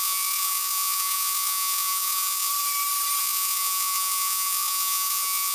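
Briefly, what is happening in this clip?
Mafell FM 1000 router spindle on a CNC gantry router, running at about 20,000 rpm with a steady high whine over a dense hiss. Its 2 mm diamond-cut end mill is cutting through 2 mm FR4 fiberglass board at full depth in a single pass.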